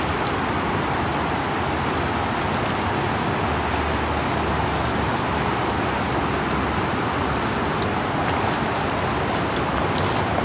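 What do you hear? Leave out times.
Shallow river running over stones, a steady rush of water.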